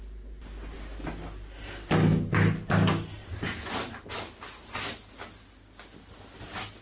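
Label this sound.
footsteps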